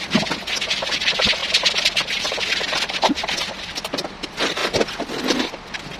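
Bare feet padding across a wet floor: a steady run of soft pats and light knocks.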